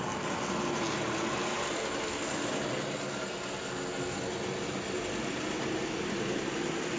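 Model trains running on a model railway layout: a steady noise of small electric locomotives and wagons rolling over the track.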